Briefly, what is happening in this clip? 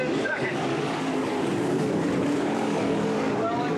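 Dirt-track modified race cars running laps on the oval, their engines rising and falling in pitch as they accelerate and lift around the track.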